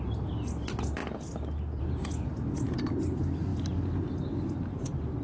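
A few sharp metal clicks and knocks as a cap-type oil filter wrench is taken off and the loosened spin-on oil filter is turned by hand, the loudest two close together nearly a second in, over a low steady hum.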